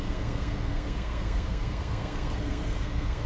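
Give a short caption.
P865 light rail car #144 running slowly along old track, heard from inside its cab.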